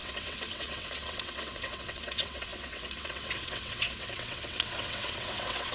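Breaded chicken pieces frying in hot olive oil in a deep stainless steel pot: a steady sizzle with scattered crackles and a few sharper pops.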